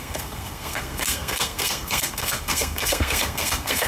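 Tarot cards being shuffled by hand, heard as faint, quick clicks several times a second, starting about a second in.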